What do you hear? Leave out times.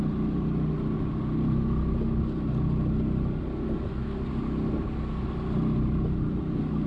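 Evinrude outboard motor running steadily with the boat under way, its steady drone over a rush of noise.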